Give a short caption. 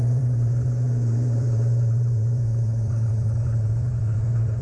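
Motorcycle engine running at a steady cruise, its note sinking slowly over the whole stretch as the revs ease off.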